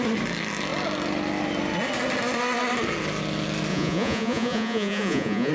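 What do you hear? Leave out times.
Rally car driven hard through a corner on tarmac: the engine note drops and climbs sharply again and again as the driver lifts, brakes and changes gear, with tyres squealing.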